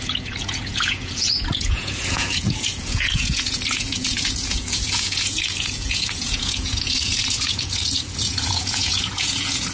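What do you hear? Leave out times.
A stream of water pouring over a German Shepherd's wet coat and splashing onto brick paving: a steady splashing spray with many small spatters and drips.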